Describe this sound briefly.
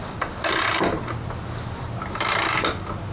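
Ratchet wrench tightening a bolt on a mobility scooter's front bumper: about half a dozen short ratcheting strokes of rapid clicks, with single lighter clicks and knocks between them.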